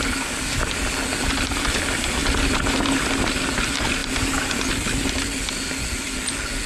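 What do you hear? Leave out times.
Mountain bike riding fast down a dirt singletrack, heard from a camera on the bike: a steady rush of wind and tyre noise on the dirt, with many small rattles and knocks as the bike bounces over the trail.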